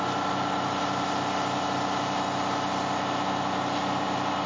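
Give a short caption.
Workshop air compressor running steadily, supplying a paint spray gun.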